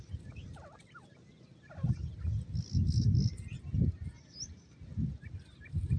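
Francolin chicks giving short, high-pitched peeps: a few falling notes early, a quick cluster of three about two and a half seconds in, and a small rising chirp near the end. Under the peeps are irregular low rumbling bursts.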